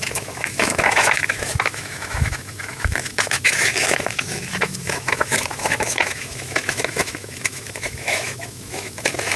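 A sheet of paper being folded and creased by hand into a paper boat: irregular crinkling and rustling with sharp crackles, and a couple of soft low thumps about two seconds in.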